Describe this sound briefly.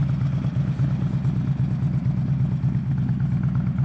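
Harley-Davidson CVO Ultra Limited's Screamin' Eagle 110 cubic-inch fuel-injected V-twin idling steadily.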